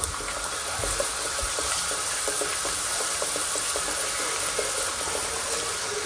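Samosas deep-frying in hot oil: a faint, steady sizzle, with a soft low bump near the end.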